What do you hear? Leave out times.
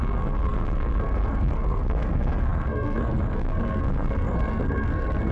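Steady rolling rumble of a Triple Crown RoadRailer train's wheels on the rails as the trailers pass close by, with a steady high-pitched ringing tone over it.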